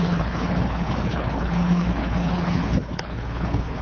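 Canal water taxi's motor running steadily as the boat cruises, a constant low hum, with wind rushing across the microphone.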